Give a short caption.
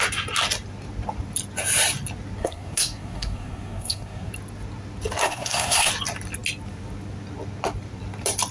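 Close-up eating sounds: long palabok rice noodles slurped off a fork and chewed, with many small wet mouth clicks.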